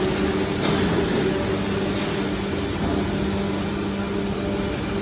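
Steady hum of running factory machinery: a low, even drone over a hiss that holds without change.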